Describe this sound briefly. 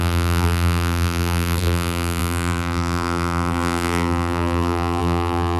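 MSRTC diesel buses running and passing close by, their engine notes rising as they pull away.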